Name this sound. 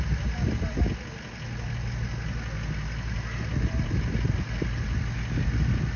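engine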